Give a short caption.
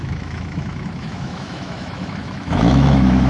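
Lifted Toyota Land Cruiser pickup's engine revving hard as it drives through deep mud.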